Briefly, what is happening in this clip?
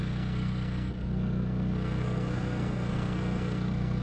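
Yamaha 3 hp two-stroke outboard motor running steadily, driving an inflatable boat along under way.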